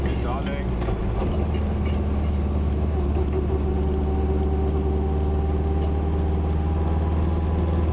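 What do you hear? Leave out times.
Goggomobil's air-cooled two-stroke twin engine running steadily under way, heard from inside the little car's cabin.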